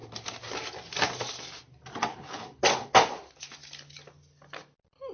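Clear plastic packaging crinkling and crackling as it is handled and pulled apart, with a few sharp, louder crackles about halfway through and fainter rustles after.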